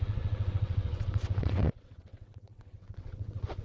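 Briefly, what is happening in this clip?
Motorbike engine idling with a steady low rapid pulse.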